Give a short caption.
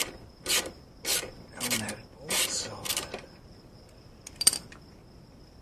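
Socket ratchet wrench swung back and forth to unscrew a motorcycle's passenger-peg bracket bolt, its pawl rasping on each stroke.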